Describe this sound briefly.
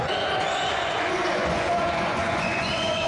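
Basketball game on an indoor hardwood court: the ball dribbling and players' sneakers squeaking, with players and coaches shouting throughout.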